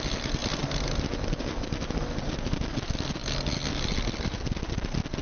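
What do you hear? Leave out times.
Fishing boat's motor running steadily at trolling speed, under a constant rush of wind and water noise.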